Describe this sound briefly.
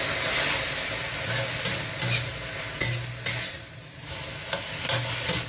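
Chopped leafy greens sizzling in a stainless-steel wok as a metal spatula stirs and tosses them, scraping and clinking against the pan many times over a steady frying hiss.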